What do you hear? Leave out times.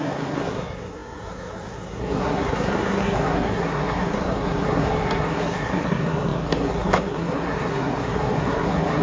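Riding lawn mower's small engine running steadily.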